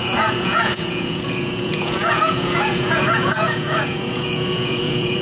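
Geese honking: a series of short calls in scattered groups. Two short, sharp high-pitched sounds stand out, about half a second in and again near three and a half seconds in.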